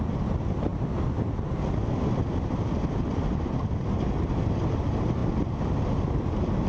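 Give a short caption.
Steady rushing wind buffeting the microphone of a camera moving fast downhill, over a low rumble of road noise.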